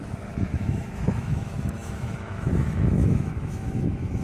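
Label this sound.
powered parachute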